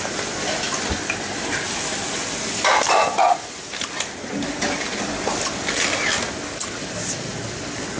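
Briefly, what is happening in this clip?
A steady hiss throughout, with a few brief rustles and mouth sounds as a piece of fruit is peeled and eaten.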